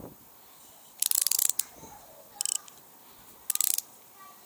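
Crivit Freespool 3000-S spinning reel's ratchet clicker rattling in three short, rapid bursts as the reel is worked by hand, the longest burst about a second in.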